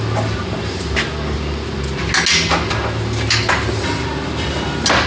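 Metal S-hook clinking and clanking as it is handled and fitted to a strip of rubber belt: a few sharp clinks, the loudest pair about two seconds in, more about three and four and a half seconds in, over a steady low hum.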